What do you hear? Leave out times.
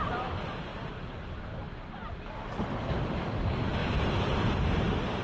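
Small waves breaking and washing up a sandy beach.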